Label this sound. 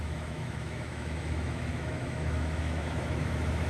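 freight train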